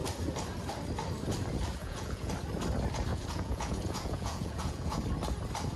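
Carriage horse's hooves clip-clopping at a steady walk on cobblestones, about three strikes a second, over the low rumble of the carriage wheels rolling on the cobbles.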